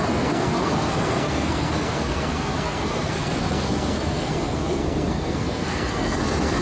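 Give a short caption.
Ocean surf breaking and washing up a sandy shore.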